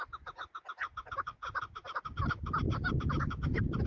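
Chukar partridge calling, a fast run of short repeated clucking notes, several a second. A low rumbling noise comes in beneath the calls about two seconds in and grows louder.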